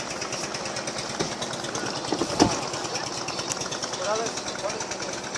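An engine running steadily at a distance with a rapid, even pulse, with one sharp knock about two and a half seconds in and faint voices a little later.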